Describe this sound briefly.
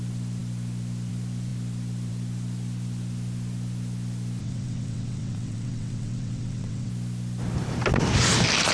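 Start of an old cassette tape recording.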